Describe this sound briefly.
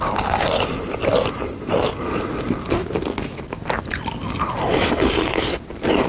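Close-miked eating sounds: crunchy bites and chewing, an irregular run of sharp crunches and clicks.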